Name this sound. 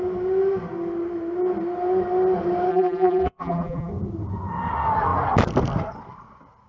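car engine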